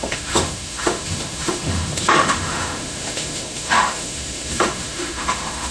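Knife cutting cooked chicken on a plastic cutting mat: scattered light taps and clicks, with one sharper knock about two seconds in.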